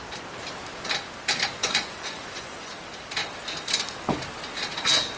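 Metal clicks and clinks as locking pins are worked out of the holes in a metal tube canopy frame, irregular light ticks with two louder clinks near the end.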